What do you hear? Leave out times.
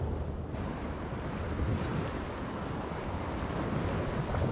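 Small waves breaking and washing over sand and shallow water, with wind rumbling on the microphone.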